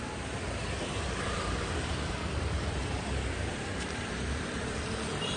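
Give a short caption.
Street traffic.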